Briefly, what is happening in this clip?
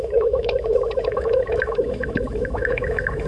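Underwater sound: a steady low hum with bubbling and many scattered short clicks.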